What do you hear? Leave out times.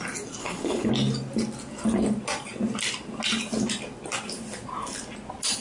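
Close-miked wet eating sounds: chewing and lip smacking, and fingers squishing through chicken curry and fried bara, with small scattered clicks.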